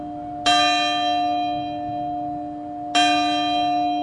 Taken in front of the church on Ilovik, a small Croatian island. It was a windy morning, so you can hear wind noise, despite a dead cat.